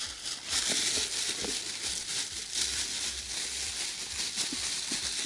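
Thin plastic carrier bag rustling and crinkling as it is handled and opened by hand, a continuous crackly rustle that starts under a second in.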